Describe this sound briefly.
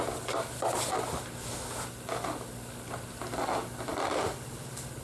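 Soft, scattered rustling and scratching of fabric as a kitten grabs and bites a cat teaser wand on a person's lap, with several louder rustles spread through.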